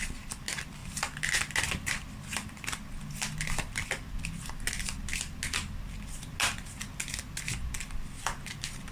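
A deck of tarot cards being shuffled by hand: a faint, quick run of card flicks and rustles, with one sharper click about two-thirds of the way through.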